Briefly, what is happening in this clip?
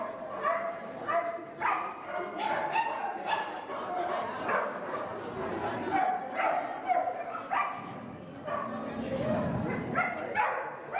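A dog barking and yipping in a steady stream of short, high barks while it runs.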